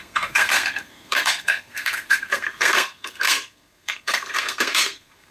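Plastic clicks and clatter from a Pioneer CT-W205R double cassette deck as its transport buttons are pressed and the cassette door is opened, with the cassette handled in the open well. The clicks come in a quick irregular run and stop abruptly about five seconds in.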